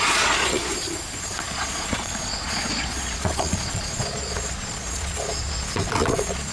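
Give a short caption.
Steady, pulsing insect chirring with a low hum underneath. Scattered light knocks are heard throughout.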